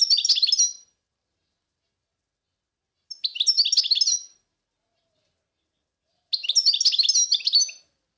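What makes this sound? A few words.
songbird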